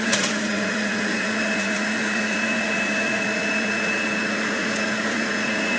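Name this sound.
juicer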